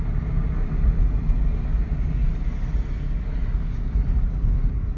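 In-cabin sound of a 1989 Hindustan Contessa 1.8 cruising on a highway: a steady low rumble of engine and road with an even hiss above it.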